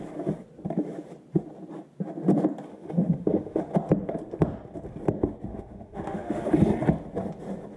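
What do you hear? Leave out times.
Cardboard box being opened by hand: a blade scraping along the packing tape.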